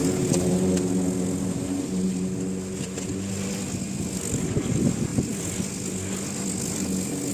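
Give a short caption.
Walk-behind petrol rotary lawn mower running steadily while being pushed over grass.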